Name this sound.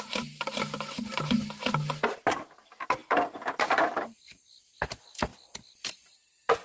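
hammering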